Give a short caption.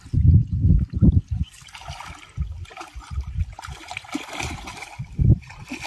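A large hooked fish, a rohu, thrashing and splashing at the water's surface while being played on a pole rod.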